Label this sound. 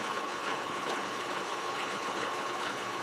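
metal lathe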